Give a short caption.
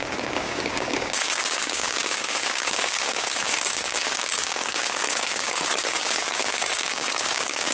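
Pouring rain, with many separate drops ticking on a tarp overhead.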